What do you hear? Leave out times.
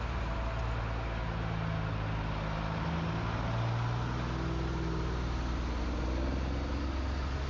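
Diesel engines of a line of farm tractors driving past one after another at close range, running steadily.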